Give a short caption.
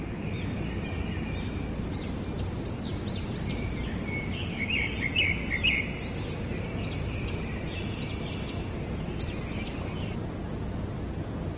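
Birds chirping in quick runs of short rising and falling notes over a steady background hiss.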